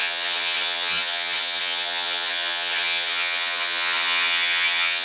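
Corded circular saw cutting across a wooden board: the motor's high whine runs over the rasp of the blade in the wood. The whine sags about four to five seconds in as the blade bogs down a little, because the saw entered the cut at a slight angle and was corrected. It then rises again near the end.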